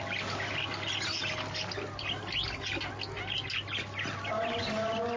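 Flock of pet budgies and lovebirds chirping, many short overlapping chirps. A steady held tone with overtones comes in about four and a half seconds in.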